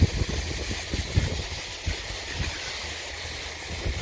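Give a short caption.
Thick porterhouse steak laid onto a hot charcoal grill grate.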